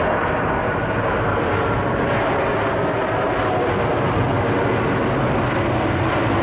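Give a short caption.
Jet engine noise from a Boeing 757-200's Pratt & Whitney PW2037 turbofans as the airliner rolls out after landing.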